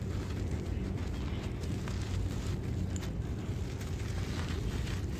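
Dry cement cup packed with charcoal and glitter being crushed and crumbled by hand: a steady, grainy crackling of breaking crust, with grit and powder falling onto loose dust.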